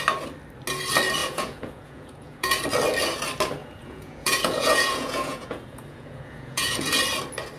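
A perforated metal ladle scraping and stirring boiled chickpeas around an aluminium pot, in about five strokes of a second or less each with short pauses between, the pot ringing faintly with each stroke.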